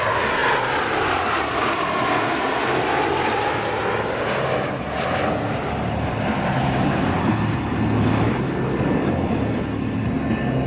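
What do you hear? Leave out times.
Northrop F-5N Tiger II jet fighters flying past.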